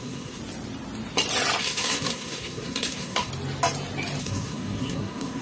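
Metal spoon scraping and clinking against an aluminium wok and plate as fried food is served out: a handful of faint, scattered knocks and clinks.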